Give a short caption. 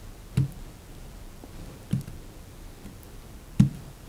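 Three small clicks as fingernails pick at a warranty sticker on a laptop's SSD to peel it off, the last click the loudest.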